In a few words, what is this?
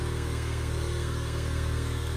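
boat engine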